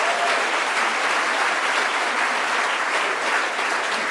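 A large congregation applauding, with steady, dense clapping.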